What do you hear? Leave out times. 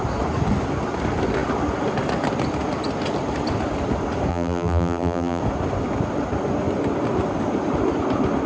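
1/8-scale ride-on miniature train rolling along its track: a steady rumble of wheels on the rails, with scattered clicks as the wheels pass over rail joints.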